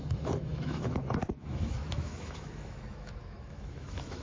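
A single knock, then a quick cluster of knocks and rattles about a second in, as someone climbs into a van's cab and handles the door. Under them runs the steady low hum of a vehicle engine idling.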